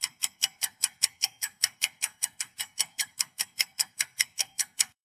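Clock ticking: fast, even ticks, about five a second, that stop about five seconds in.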